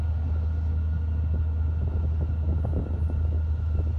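Boat diesel engines running steadily under towing load, a constant low drone.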